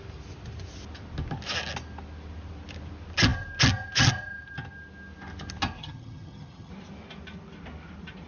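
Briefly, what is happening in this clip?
Cordless impact driver driving a screw through a metal antenna bracket into a wooden wall.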